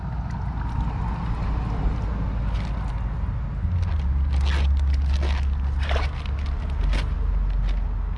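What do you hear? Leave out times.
Water sloshing in a plastic bag and the bag crinkling in the hands as fish and water are packed into it, with scattered sharp crackles. A steady low rumble of wind on the microphone runs underneath.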